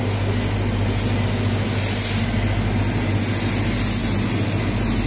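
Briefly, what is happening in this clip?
Steady hum and whir of a refrigerated meat display freezer.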